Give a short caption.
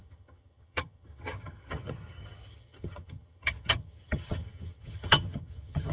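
Irregular clicks, taps and knocks of hard plastic steering-column parts (the switch housing and trim) being handled and fitted back onto a VW Transporter T5's column.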